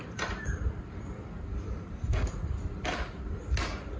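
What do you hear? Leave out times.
Hard plastic toy pieces clicking and knocking as a child handles a pink plastic Barbie playset.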